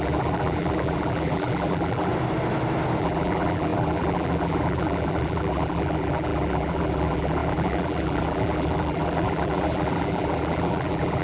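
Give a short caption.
Jet airliner cabin noise during the climb after takeoff: the engines and the rushing air make a loud, steady drone with a constant low hum and a steady mid-pitched tone.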